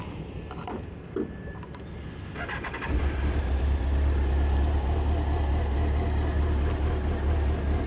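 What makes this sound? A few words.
motorcycle engine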